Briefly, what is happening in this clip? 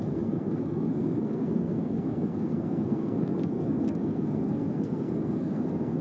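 Airbus A320 cabin noise during the climb after takeoff: the jet engines and rushing air make a constant low rumble that stays level throughout.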